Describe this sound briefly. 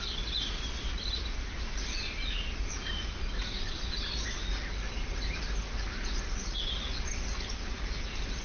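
Many small birds calling at once in a tree: a busy stream of short, high, falling chirps and twitters.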